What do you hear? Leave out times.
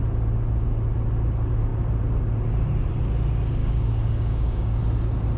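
Road noise inside a moving car at highway speed: a steady low drone of tyres and engine.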